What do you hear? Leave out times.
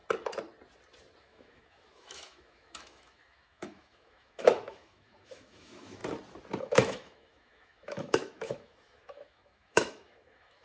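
Small plastic toy wheelie bins and a plastic wastebasket of wooden blocks and plastic scraps handled on a tile floor: an irregular string of sharp clacks, knocks and rattles.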